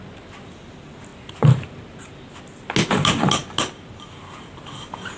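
Powdered sugar being poured from a small bowl into a plastic mixing basin: one soft knock, then a quick run of four or five light taps as the bowl is knocked against the basin to empty it.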